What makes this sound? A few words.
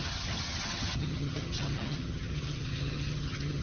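frying pan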